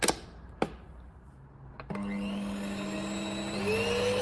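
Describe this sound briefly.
A few clicks as a brush head is fitted to the hose.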